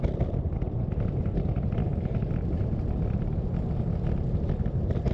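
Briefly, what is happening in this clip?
Wind rushing over the microphone of a moving bicycle, a steady low rumble with scattered small knocks.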